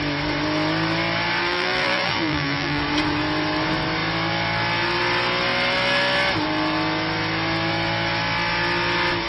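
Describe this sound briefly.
Porsche Cayman GT4 Clubsport MR race car's flat-six engine heard from inside the cockpit, revving up through the gears with sharp pitch drops at each upshift.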